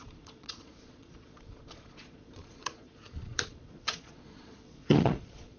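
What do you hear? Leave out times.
Scattered sharp clicks and snips of a hand cutter and plastic parts as packing is cut and removed inside a Bambu Lab P1P 3D printer's frame.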